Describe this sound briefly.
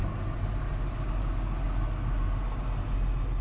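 John Deere 6930 tractor's six-cylinder diesel engine running steadily under load while pulling a Väderstad Cultus 350 cultivator.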